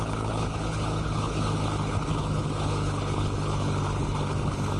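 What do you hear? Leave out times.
Kawasaki W800 CAFE's air-cooled 773 cc vertical twin with a 360° crank, running at a steady cruise with the engine note holding its pitch, heard from on board over wind and road noise.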